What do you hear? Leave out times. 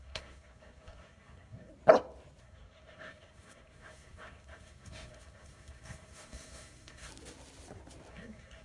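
Dogs panting while they scramble over loose hay, with rustling.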